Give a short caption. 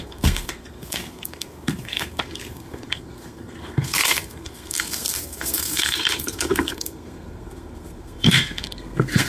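Irregular rustling, crinkling and light knocks of dust, lint and dried chickpeas being handled and dropped onto a carpet, with no vacuum cleaner running.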